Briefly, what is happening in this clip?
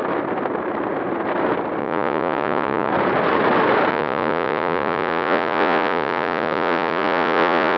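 Airflow rushing over the wing-mounted camera of a Skua FPV model plane in flight, with a faint steady whine from its electric motor and propeller.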